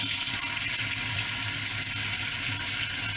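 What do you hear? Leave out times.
Water running from a Belanger pull-down kitchen faucet into a stainless steel sink as a steady splashing hiss.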